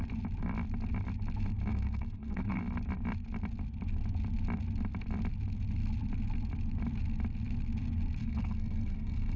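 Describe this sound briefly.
Side-by-side UTV engine running steadily as the machine drives over a rough, muddy trail, with frequent knocks and rattles from the body and suspension over bumps.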